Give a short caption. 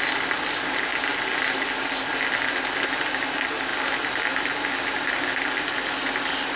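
Shavette straight razor with a pre-cut half blade scraping through lathered stubble: faint crackling strokes over a steady hiss.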